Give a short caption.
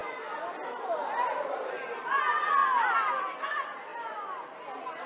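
Overlapping voices of children and adults calling and chattering across a youth football pitch.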